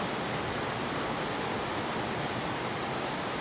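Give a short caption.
Steady rain falling, an even hiss that holds the same strength throughout.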